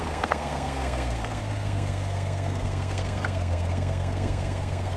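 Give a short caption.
A 2016 Chevrolet Corvette Stingray's 6.2-litre V8 idling.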